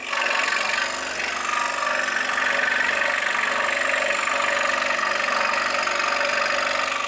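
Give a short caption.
Scroll saw running, its reciprocating blade cutting through a wooden board along a pattern line with a steady buzzing rasp.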